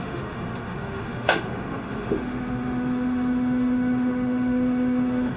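Tokyo Metro Ginza Line 1000 series subway car running between stations, heard from inside the car: steady running noise with a sharp click about a second in, then a steady low hum for about three seconds.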